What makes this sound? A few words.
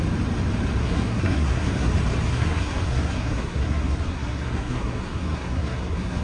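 car engine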